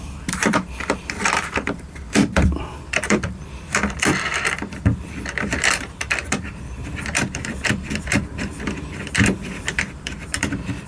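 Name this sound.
portlight latch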